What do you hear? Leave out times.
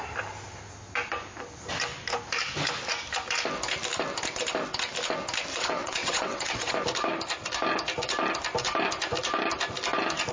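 A few separate metal clanks as a jet-drive pump shaft and bearing tool are set into a hydraulic shop press.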